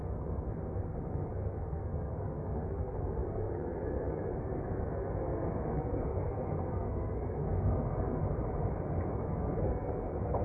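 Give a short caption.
A moving vehicle's steady rumble.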